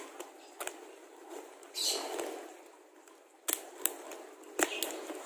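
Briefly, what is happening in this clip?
Utility knife blade cutting along the top seam of a small cardboard box.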